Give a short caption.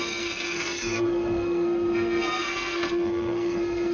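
Bandsaw cutting a curve through a thick wood blank: a steady whine of the running saw under the rasping hiss of the blade in the wood, broken by several short gaps.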